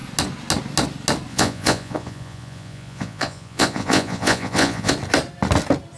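Hammer driving a one-inch nail into a sabino (Montezuma cypress) frame molding: sharp, evenly spaced blows about three a second, a pause of over a second, then a second run of blows that stops about five and a half seconds in.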